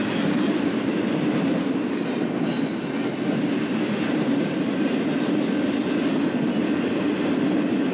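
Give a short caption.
BNSF intermodal freight train rolling past, its cars and wheels on the rails making a steady loud noise with light clicking.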